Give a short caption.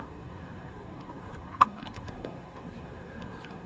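Plastic wiring connectors being handled and plugged into the back of a dash switch panel: scattered small clicks and rustles.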